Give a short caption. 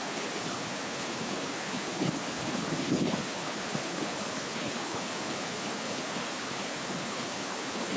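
Iguazu Falls' cascades and rapids producing a loud, steady rush of water.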